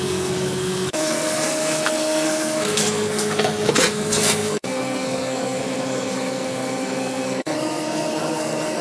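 A steady hum of held tones whose pitch jumps at several abrupt cuts, with a short sharp clink about three and a half seconds in.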